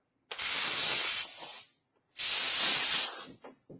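Compressed-air blow gun fired in two blasts of hiss, each about a second long, into the seam between a cured Ultracal mold half and its plug to pop the mold half free.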